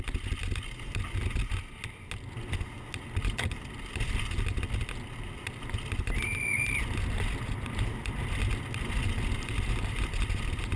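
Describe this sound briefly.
Downhill mountain bike running fast down a rough dirt trail, heard from an onboard camera: wind rumbling on the microphone with constant rattling and knocking as the bike hits bumps.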